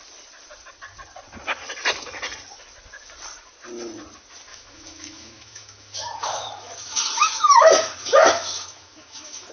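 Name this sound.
dog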